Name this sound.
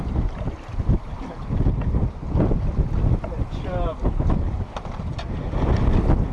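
wind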